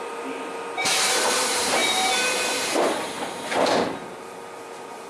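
Compressed air hissing from a Keio 7000 series commuter car's pneumatic equipment. A sudden loud hiss starts about a second in and lasts nearly two seconds, ending in a sharp peak, and a second short burst of air follows about a second later.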